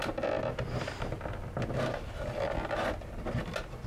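Hands handling insulated wires and pressing crimped push-on spade terminals onto the tabs of a power supply's AC inlet and switch: faint rustling and scraping with a few small clicks.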